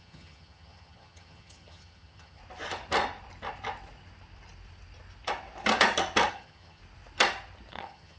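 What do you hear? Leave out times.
Scattered short knocks and rustles, as of objects being handled, over a low steady hum.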